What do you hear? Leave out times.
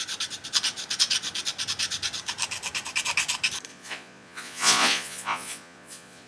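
Pressure-notching the edge of a chert flake with a pointed notching tool: rapid fine scratching strokes and small ticks of stone against the tool, in spells broken by short pauses.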